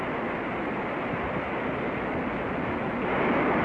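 Surf washing onto a beach and a vehicle engine running, blended into a steady rushing noise that grows slightly louder about three seconds in.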